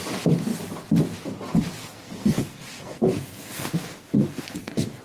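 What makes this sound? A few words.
footsteps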